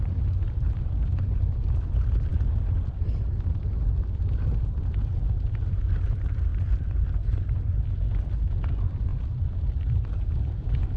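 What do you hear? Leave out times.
Steady heavy low rumble of wind buffeting the microphone, over the crunch of a dog-drawn rig rolling fast on a gravel track, with faint scattered clicks of grit.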